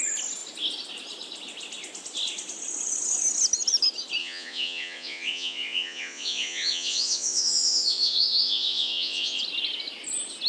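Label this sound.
bird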